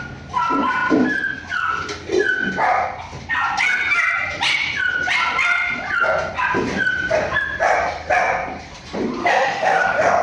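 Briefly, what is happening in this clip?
Many kennelled dogs barking and yelping at once, short calls overlapping with hardly a pause.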